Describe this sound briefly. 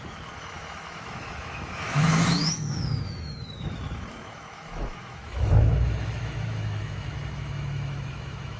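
Turbo whistle from Ford 6.0L Powerstroke diesel pickups with KC Jetfire turbochargers, three wheel types in turn. First a 9-blade turbine wheel.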